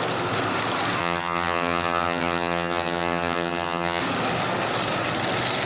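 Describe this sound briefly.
A pack of Chevrolet Camaro and Pontiac Firebird V8 race cars running hard through a corner, many engines sounding together.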